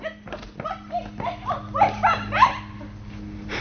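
Running footsteps on a paved driveway, with a few short yelps in the distance between about one and three seconds in, over a steady low hum.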